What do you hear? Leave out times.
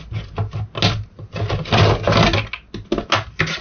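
Painted polycarbonate body shell of a 1/8-scale electric RC buggy being handled and lifted off its chassis.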